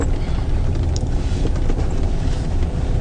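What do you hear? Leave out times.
Car driving along a paving-stone road, heard from inside the cabin: a steady low rumble from the engine and tyres, with many small scattered rattles and clicks.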